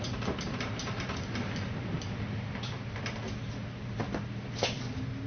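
Hydraulic trolley jack being worked under the rear axle, lifting it to cycle the four-link suspension: a fast run of light clicks, then a few scattered clicks and one louder click about four and a half seconds in.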